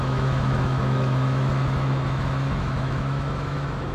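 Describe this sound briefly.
A motor vehicle passing.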